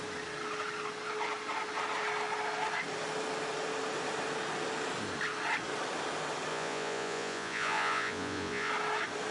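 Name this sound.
vacuum cleaner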